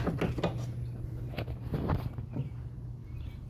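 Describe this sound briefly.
The latch of a 1966 Vendorlator 110 vending machine's refrigerated compartment being released and its inner door pulled open: a series of metallic clicks and knocks.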